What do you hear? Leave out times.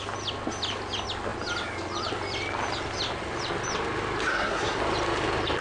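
Free-range village chickens clucking.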